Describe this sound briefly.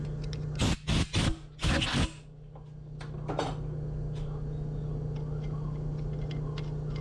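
Metal lathe in a machine shop, at work on a threaded steel bushing insert.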